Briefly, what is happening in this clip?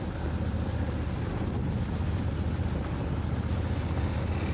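Dual-sport motorcycle engine running steadily at riding speed.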